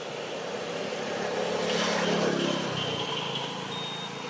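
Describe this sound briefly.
Motor vehicles passing, each swelling and fading away.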